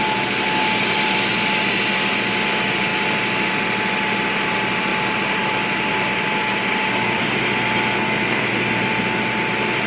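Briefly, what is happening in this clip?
Belt grinder grinding a steel sword blade: a steady, loud rasp with a thin whine.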